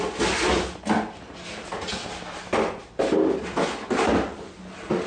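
Cardboard box and packing material being handled as hands rummage inside an appliance box: irregular rustling and scraping of cardboard, foam and plastic wrapping, with a few sharper bumps in the middle.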